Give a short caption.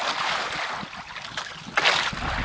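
Wind on the microphone and water lapping against a small boat's hull, with a few short knocks or splashes.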